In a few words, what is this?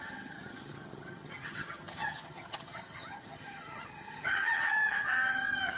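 rooster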